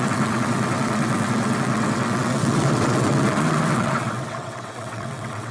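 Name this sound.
car engine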